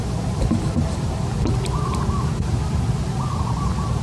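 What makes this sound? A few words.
monkey eating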